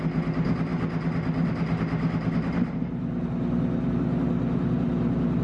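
John Deere combine's diesel engine running just after a cold start, a steady loud engine note; its tone shifts about two and a half seconds in.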